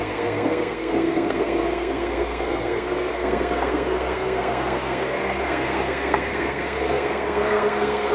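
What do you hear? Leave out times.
Northern Class 195 diesel multiple unit running, a low engine throb under a steady whine that slowly rises in pitch.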